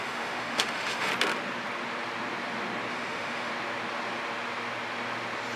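Steady background hum and hiss, with a short soft click about half a second in and a fainter one just after.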